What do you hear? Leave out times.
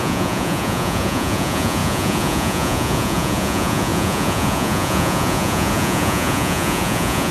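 Gulf of Mexico surf.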